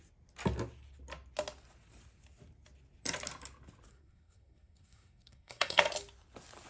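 Handling noises on a craft table: a paper towel rustling as the surface is wiped, and small tools (a pen and a craft knife) clicking and clattering as they are set down. The noises come in short separate bursts, with the loudest cluster about five and a half seconds in and another near the end.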